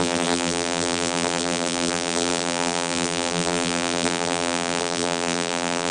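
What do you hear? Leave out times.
Ocean surf.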